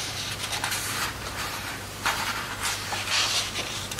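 Paper rustling as the page of a hardcover picture book is turned by hand, in a few brief swishes, the loudest about three seconds in.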